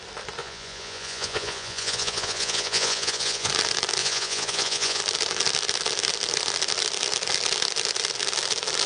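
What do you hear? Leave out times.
Pyrotechnic ground fountains (gerbs) hissing loudly as they spray sparks.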